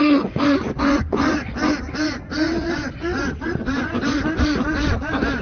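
Farm poultry calling over and over, a steady string of short nasal calls about three a second from several birds at once, with wind rumbling on the microphone.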